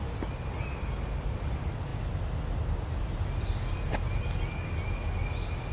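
Outdoor background with a steady low rumble, faint bird chirps and whistles now and then, and a few sharp clicks.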